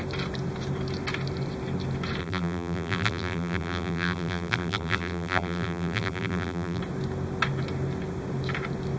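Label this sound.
wires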